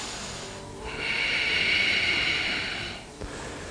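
A person's audible breathing close to the microphone: a faint breath, then from about a second in a longer, soft, breathy hiss of about two seconds that swells and fades.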